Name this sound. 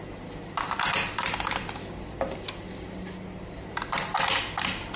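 battery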